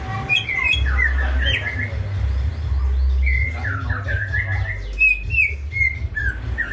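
Male greater green leafbird singing in bursts of quick whistled and chirping phrases, three runs in all, with a low rumble underneath.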